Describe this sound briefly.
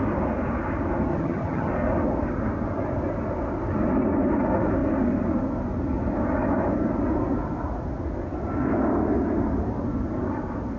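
Distant rumble of a jet airliner at cruising altitude, slowly fading and losing its higher tones as it moves away.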